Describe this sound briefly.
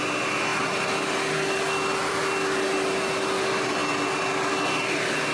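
Hoover WindTunnel Bagless Anniversary Edition upright vacuum (U5786-900) with its 12-amp motor running steadily.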